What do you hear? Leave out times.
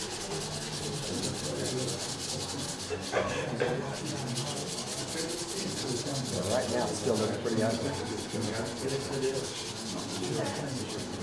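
Continuous rubbing and scraping on a brass lamp back as it is worked over a mandrel by hand, pushing dents back out of the metal.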